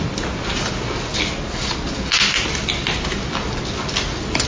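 Crisp lettuce leaves crinkling and snapping as they are crumpled and folded around a piece of sausage, in a few sharp crackles, the loudest cluster about two seconds in and more near the end.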